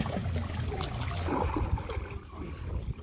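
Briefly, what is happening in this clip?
Small outboard motor running steadily with water rushing past the boat, broken by several sharp knocks and splashes from fish leaping out of the water around and against the boat.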